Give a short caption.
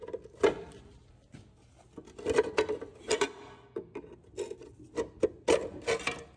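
Screwdriver working at a screw in the old metal cover of a horse drinker: a run of irregular metal-on-metal scrapes and clicks.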